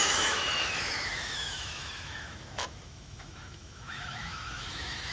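High-pitched electric motor whine of a brushless RC car driving off, its pitch sliding down as it fades into the distance, then growing louder again near the end as the car comes back.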